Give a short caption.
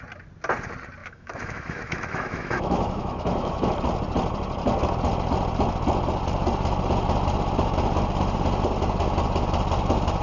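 Two-stage snowblower's small engine being pull-started.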